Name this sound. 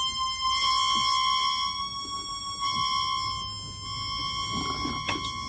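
harmonica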